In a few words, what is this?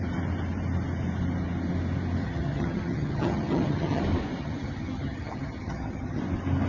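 excavator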